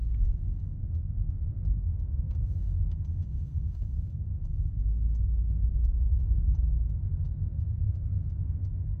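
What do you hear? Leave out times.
Road and engine rumble inside a moving car's cabin, a steady low drone, with faint light ticks throughout.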